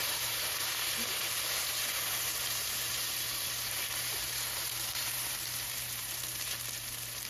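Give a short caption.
Raw shrimp, marinated with egg white and starch, sizzling steadily in hot oil in a metal wok as they are stir-fried, with a few light clicks of the utensils against the wok.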